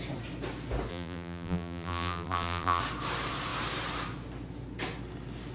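A hissing spray in a few short spurts lasting about two seconds, with a few soft knocks before it and one after.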